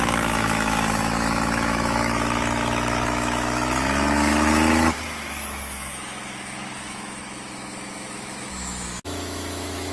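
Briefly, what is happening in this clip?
Diesel tractor engines labouring under heavy load in a tractor tug-of-war, the engine note sagging and picking up again.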